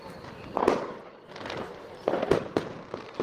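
Fireworks and firecrackers going off: sharp bangs at about one second and twice more past halfway, over continuous crackling, with a short high whistle near the end.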